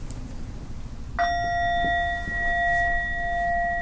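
A meditation bell is struck once about one and a half seconds in and rings on steadily with a clear, pure tone.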